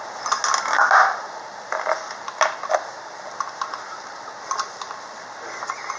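Scattered light clicks and taps from tools being handled at the top of the engine during a compression test, with a sharp click about half a second in and another a little under two and a half seconds in, then only faint occasional ticks.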